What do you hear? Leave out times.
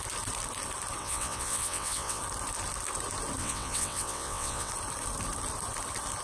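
Baghrir batter (Moroccan semolina pancake) cooking in a hot nonstick frying pan: a faint steady sizzle with many small irregular pops as bubbles burst through the batter and leave its holes.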